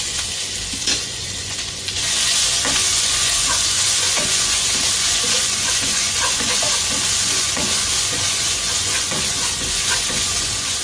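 Ginger-garlic paste and cumin seeds sizzling in hot oil in a non-stick pan while a spatula stirs them, with small scrapes and ticks. The sizzle grows louder about two seconds in.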